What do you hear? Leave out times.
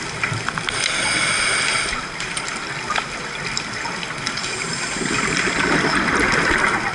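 Underwater, a scuba diver's regulator breathing.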